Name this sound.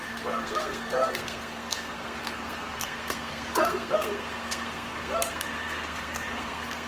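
dog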